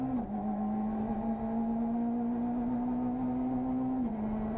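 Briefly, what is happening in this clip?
Citroën C2 R2 rally car's four-cylinder engine heard from inside the cabin, running hard at high revs.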